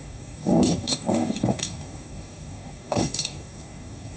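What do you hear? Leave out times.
Metal clicks, clinks and a short chain jangle as a brass alcohol blow torch and a small chained lighter are handled.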